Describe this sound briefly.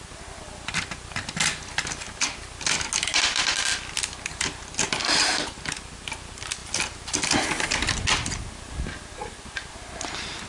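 Small plastic clicks and rattles of LEGO parts being handled and pressed together as the locomotive body and chassis are fitted back onto each other.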